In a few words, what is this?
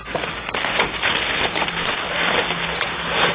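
label printer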